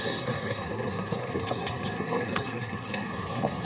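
Hand-packing clay into a pot mould under an iron lever press: a sharp click about two and a half seconds in and a few light knocks near the end as the press lever is brought down, over a steady background hum.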